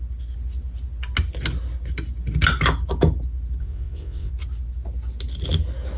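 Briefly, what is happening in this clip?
Light metal clicks and clinks of small carburetor parts and a hand tool being handled during reassembly.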